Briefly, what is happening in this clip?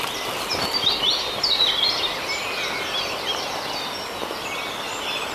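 Dawn chorus: many small birds singing and calling together.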